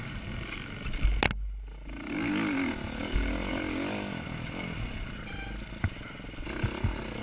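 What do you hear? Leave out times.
Dirt bike engine under hard riding on a trail, revving up and easing off over and over as the rider works the throttle and gears.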